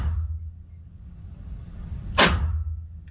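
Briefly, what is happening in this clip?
Pistol shots on an indoor range.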